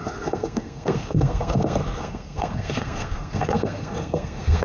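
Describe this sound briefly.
Hand screwdriver driving the screws that hold the cover onto a plastic electrical switch enclosure, with irregular small clicks, knocks and scrapes.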